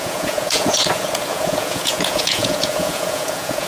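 A hard plastic toy capsule being handled and turned in the hands, giving a handful of scattered light clicks and taps over a faint steady hum.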